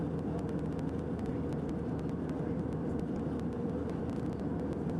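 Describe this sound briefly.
Airliner cabin noise in cruise flight: jet engines and airflow heard from inside the cabin as a steady low rumble that doesn't change.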